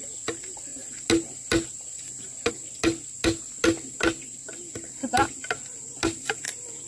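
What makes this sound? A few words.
chopping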